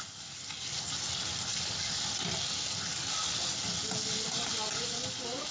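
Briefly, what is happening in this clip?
Onion-and-tomato masala sizzling in a metal kadai while a spoon stirs it, clacking sharply against the pan.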